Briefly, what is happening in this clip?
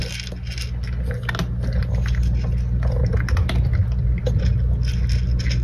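A cat eating dry kibble from a wooden tray: faint, irregular crunching and small clicks of the pellets against the dish.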